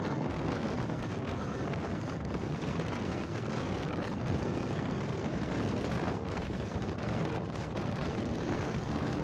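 Wind rushing through the open window of a moving car, buffeting the microphone, over the road noise of the car.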